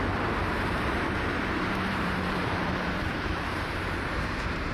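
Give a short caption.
Steady traffic-like din with a low rumble of motor engines whose pitch rises and falls a few times.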